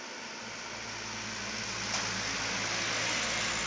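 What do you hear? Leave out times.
Loaded light truck driving past.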